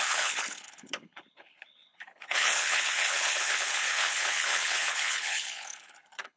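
Cordless electric ratchet running on a 10 mm bolt of the radiator support, in two long runs with a pause between: the motor and gearhead whirring while the bolt is spun out. A brief sharp click near the end.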